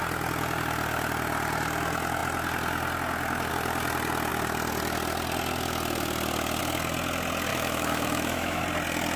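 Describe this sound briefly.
Mahindra Arjun 555 tractor's diesel engine running steadily under load as it pulls a tined cultivator through the soil.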